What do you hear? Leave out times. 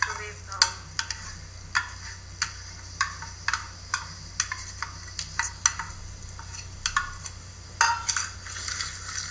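Plastic spatula scraping thick coconut chutney out of a steel bowl and stirring it into the tempering in a plastic bowl. The scrapes and light clicks come in a continuous, irregular run.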